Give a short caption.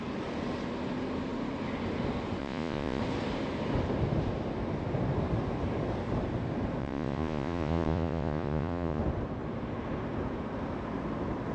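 Car driving along a road: steady tyre and wind noise with a low hum that drifts slowly in pitch.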